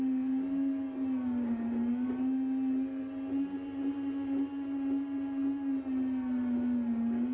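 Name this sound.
meat slicer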